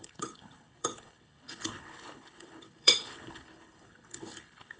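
Metal fork stirring wet baked beans, cubed corned beef and chopped onion in a glass mixing bowl. Sharp clinks of the fork against the glass, the loudest about three seconds in, are set among a soft, moist stirring noise.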